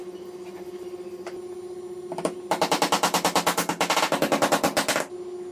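A small hammer tapping a wooden block: a fast, even run of sharp knocks, about ten a second, starting a little before halfway and stopping about a second before the end. A steady faint hum runs underneath.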